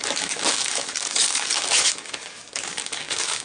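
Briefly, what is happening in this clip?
Christmas wrapping paper crinkling and rustling in irregular bursts as a small present is torn open by hand.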